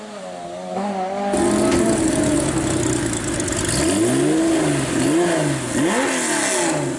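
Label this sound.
car engine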